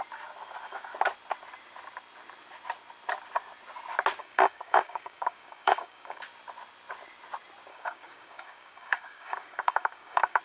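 Scattered clicks and knocks of a camera and its mount being handled and repositioned, with a few sharper knocks about four to six seconds in and a quick run of clicks near the end.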